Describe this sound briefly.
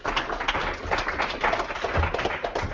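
Audience applauding.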